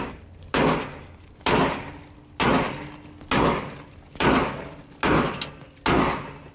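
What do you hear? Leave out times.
Hand hammer beating on the truck's crumpled sheet-metal front fender to straighten it.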